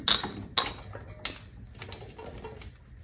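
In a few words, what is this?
power drill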